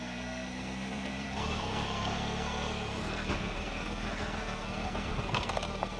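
Triumph Tiger 800XCx's three-cylinder engine running steadily on a rough road, with road noise throughout; the engine note changes about a second in, and a few sharp knocks come near the end.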